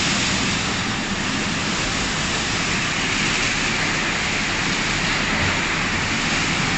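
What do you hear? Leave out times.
Tunnel car wash machine running: a steady rushing noise of spraying and blowing with a low machine hum underneath.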